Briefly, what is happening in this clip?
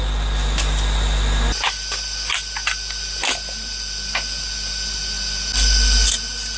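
Bamboo poles being split into strips with a machete: about six separate sharp cracks and knocks of blade and splitting cane.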